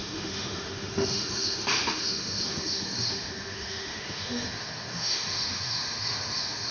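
A bird chirping over and over in short high notes, with a steady outdoor background. A sharp click about two seconds in is the loudest sound.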